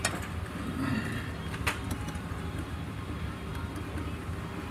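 A few sharp clicks as brittle hard plastic engine lines and their connectors are handled and pushed back into place, over a steady low background hum.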